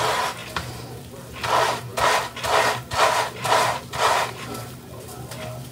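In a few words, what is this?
hairbrush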